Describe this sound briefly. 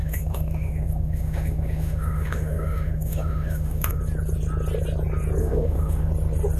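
Helicopter heard from a distance: a low, steady drone with a fast, even chop from the rotor.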